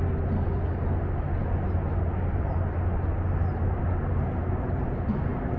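Steady rumble of highway traffic, with a strong low hum underneath and no breaks, plus a few faint, short high chirps over it.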